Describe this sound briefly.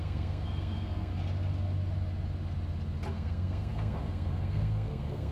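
2017 Takeuchi TB240 mini excavator running, its diesel engine and hydraulics working as the boom and bucket move, with a few clanks.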